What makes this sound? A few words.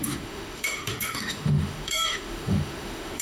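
cutlery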